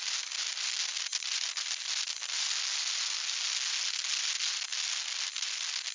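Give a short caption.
Sped-up outdoor background noise: a steady high hiss with scattered sharp clicks and pops.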